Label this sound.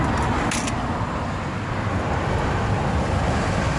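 traffic noise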